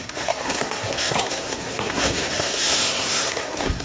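Diamond-painting canvas and its plastic cover film rustling and crinkling as they are handled and lifted, with a few light knocks. The rustling is loudest a little past the middle.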